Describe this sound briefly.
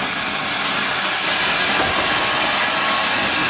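Mebor HTZ 1300 horizontal band sawmill running with a steady whine.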